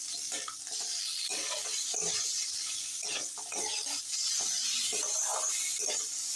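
Metal spatula stirring and scraping raw chicken pieces with chopped onion, garlic, ginger and green chilli in a metal kadai, the food sizzling in hot oil under repeated scraping strokes.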